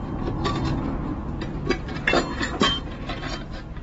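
Light metal clinks and clicks as the wire-clipped pot support of a Coleman 508A gasoline stove is worked off the burner by gloved hands, with two sharper clinks a little past two seconds and near three seconds.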